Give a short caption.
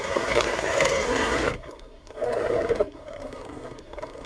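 Radio-controlled snow-plow vehicle's motor and gears whirring as it pushes a snow-shovel blade through snow. It runs in spurts, stopping and starting several times.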